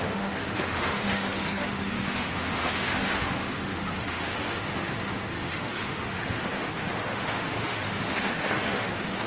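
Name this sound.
waves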